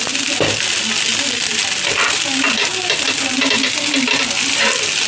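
Rice vermicelli stir-frying in a metal wok: a steady sizzle, with repeated scrapes and clacks of the spatula against the pan.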